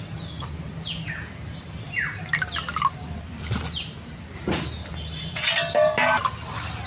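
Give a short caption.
Peeled pomelos being rinsed by hand in a steel bowl of water: water sloshing and dripping back into the bowl.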